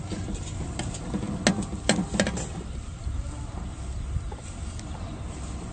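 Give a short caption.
Metal utensils clinking against aluminium cookware.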